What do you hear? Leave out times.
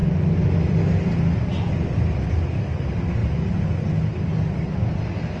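Steady low background rumble with a fainter hiss above it, unchanging, with no distinct event.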